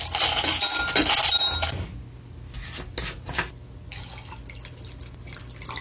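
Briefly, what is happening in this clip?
Copper pennies pouring out of a glass jar and clinking as they spill across a concrete floor.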